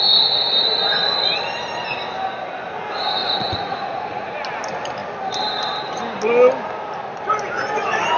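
Crowded wrestling tournament hall with echoing shouts from coaches and spectators, and three steady high whistle blasts: a long one at the start, then shorter ones in the middle and about three quarters in.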